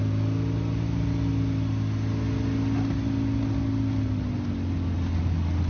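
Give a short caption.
Just Aircraft Highlander's engine and propeller.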